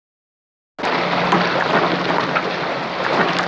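Silence for about a second, then the steady wash of wind and sea heard on the deck of a boat, with a faint low hum and a few light knocks.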